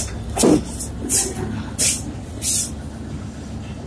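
A single sharp knock about half a second in, followed by three short rustling scrapes, then it goes quiet.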